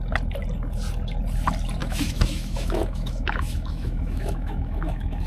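Nylon gill net and freshly caught fish being handled at a boat's side: scattered small clicks, rustles and drips over a steady low hum.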